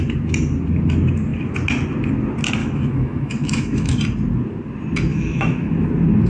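Light, scattered plastic clicks and taps from the small white plastic case of an LED string-light controller being handled and its parts fitted back together around the circuit board.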